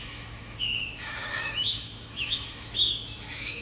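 A bird chirping: about half a dozen short, high chirps spread over a few seconds, some gliding slightly in pitch, over a faint steady background hum.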